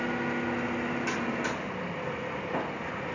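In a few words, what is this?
lathe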